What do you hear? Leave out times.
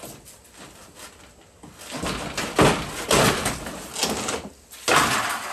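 Demolition work on wooden siding: irregular bangs, knocks and scraping as boards are pried and pulled off.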